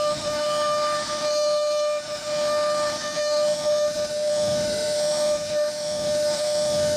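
CNC router spindle running at a steady high whine while its small carving bit mills relief scrollwork into a wooden door panel. A hiss of wood being cut lies over the whine.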